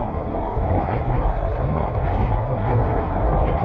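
Steady rushing of water and a rider sliding down an open water slide, heard close on the action camera, with wind buffeting the microphone and a few small splashes.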